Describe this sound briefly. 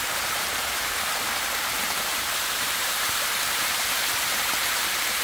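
Water of a small waterfall pouring and splashing down a rock face close by, a steady, even hiss.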